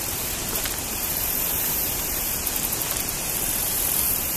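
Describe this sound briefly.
Steady outdoor hiss with no distinct source.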